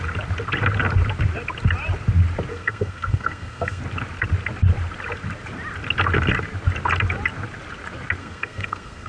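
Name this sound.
water splashing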